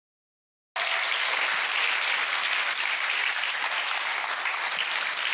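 Audience applauding, cutting in suddenly about half a second in and going on steadily.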